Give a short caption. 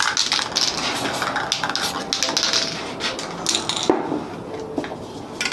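Aerosol spray paint can hissing in repeated short and longer bursts.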